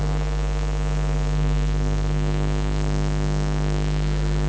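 Steady electrical mains hum with a faint buzz and hiss: an unchanging low drone at the mains frequency.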